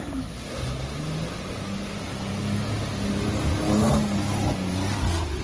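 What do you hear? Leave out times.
Four-wheel-drive engines pushing through deep mud holes. A steady low engine note gives way to repeated revving that rises and falls with the throttle.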